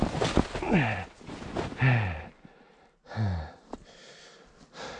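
A man breathing hard, with several heavy voiced sighs or grunts that drop in pitch, about one a second, while dry brush crackles and twigs snap around him. The crackling stops a little before halfway, leaving only his breathing.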